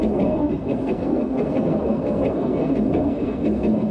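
Narrow-gauge steam locomotive Dolgoch, an 0-4-0 well tank, running with its train: a steady rumble with a faint regular ticking over it.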